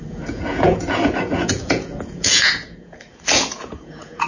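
Aluminium can of carbonated lemon-lime soda knocked and handled on a table, then its pull tab opened: two sharp cracks with a short fizz of escaping gas, about halfway through and again a second later.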